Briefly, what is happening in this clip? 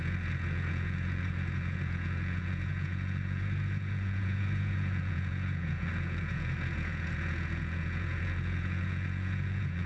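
Dirt-track race car's engine running hard and steadily at a fairly even pitch, heard from inside the cockpit while lapping the track.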